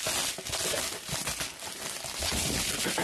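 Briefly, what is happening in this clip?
Black plastic bag wrapping of a parcel crinkling and rustling as it is handled and pulled at.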